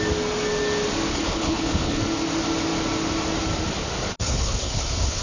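Steady rush of water pouring over rocks in a mountain stream and waterfall. The sound cuts out for an instant about four seconds in, then the rush of water carries on.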